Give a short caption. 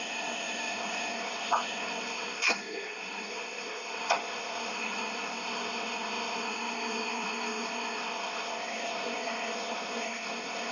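Electric juicer motor running with a steady hum. Its pitch dips briefly and recovers several times, amid sharp knocks and clacks.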